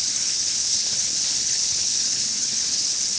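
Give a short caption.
Steady high-pitched outdoor hiss.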